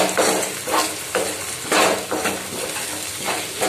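Wooden spatula stirring and scraping a wet egg and chickpea mixture in a kadhai, in repeated strokes about two a second, over the sizzle of frying.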